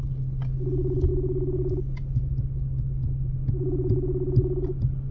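Phone ringback tone over speakerphone while a call is placed: two ring tones, each about a second long and about three seconds apart, over a steady low hum.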